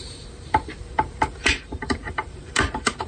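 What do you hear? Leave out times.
Irregular sharp clicks and ticks, with two brief scrapes, as a thin heated blade is worked into the glued seam at the edge of a bowl-back mandolin's top to pry it loose.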